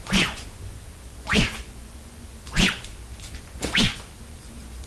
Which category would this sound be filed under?
Sound effects > Natural elements and explosions